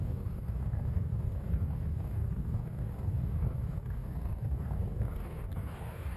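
In-flight airflow buffeting the microphone of a camera mounted on the wing of a Skywalker 1900 FPV model plane: a heavy, fluttering low rumble under a steady hiss. A brighter hiss joins about five seconds in and cuts off suddenly about a second later.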